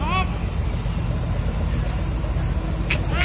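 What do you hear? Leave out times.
Heavy diesel engine of a truck-mounted crane running steadily.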